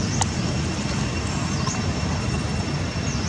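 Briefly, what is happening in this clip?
Outdoor ambience.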